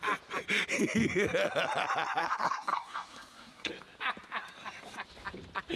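Men laughing out loud, the laughter dying down about halfway through.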